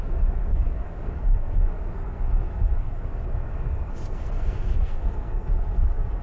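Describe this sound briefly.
Steady low rumble of a vehicle's engine and tyres, heard from inside the cab while driving on the road.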